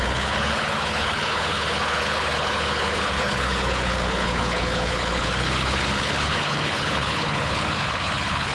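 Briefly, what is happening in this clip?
Mahindra 595 DI tractor's diesel engine running steadily, its speed shifting a little now and then.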